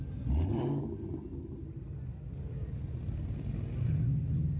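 Sports car engines rolling past at low speed, one briefly revved with a quick rise in pitch about half a second in, and another engine swelling louder as a car drives close by about three and a half seconds in.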